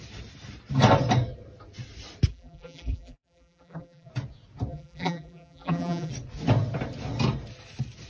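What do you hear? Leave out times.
Metal cake pan scraping and sliding on a wire oven rack.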